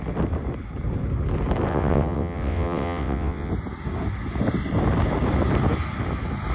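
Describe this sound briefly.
John Deere 9570R diesel tractor running under load as it pulls a Humdinger 480 chain disc harrow through dry stubble, the chained discs rattling and scraping through the soil.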